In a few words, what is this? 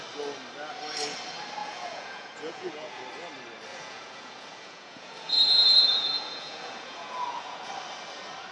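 whistle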